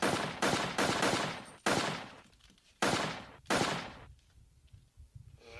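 Handgun gunshots: about seven sharp cracks in the first four seconds, in an uneven rhythm, each with a short fading tail.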